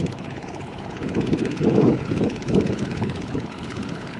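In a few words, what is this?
tractor engine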